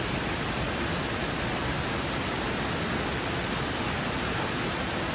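Heavy rain pouring down, a steady, dense hiss.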